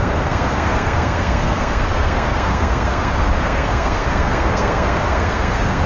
Castle Peak, Tuen Mun, Hong Kong - Castle Peak
Castle Peak is 583m high, located in Tuen Mun, Western part of New Territories. It is one of the "Three Sharp Peaks of Hong Kong", together with Sharp Peak and High Junk Peak. A television broadcasting principal transmitting station can be found at its peak. You can hear the traffic sounds far away from the soundless peak.
青山海拔583米高，位於香港新界西部屯門區，與釣魚翁山和蚺蛇尖合稱「香港三尖」。其主峰頂有香港數碼地面電視廣播兼模擬電視廣播發射站。在山頂的無聲，使你能聽到遠處公路的聲音。
#Cricket, #Construction, #Traffic
香港 Hong Kong, China 中国, 30 January, 13:23